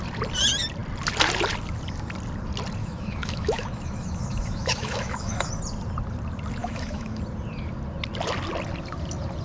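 A hooked smallmouth bass splashing at the surface beside a kayak, a few sharp splashes over the steady rush of river current.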